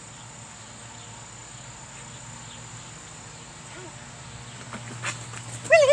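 Steady high drone of crickets or other insects. About five and a half seconds in, a loud, high, wavering vocal call lasts about half a second, after a few faint clicks.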